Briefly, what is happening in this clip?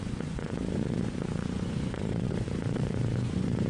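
Kitten purring close to the microphone.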